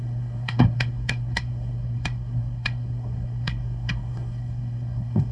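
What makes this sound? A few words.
keyboard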